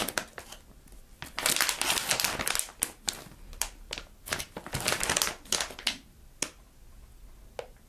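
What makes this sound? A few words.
plastic bag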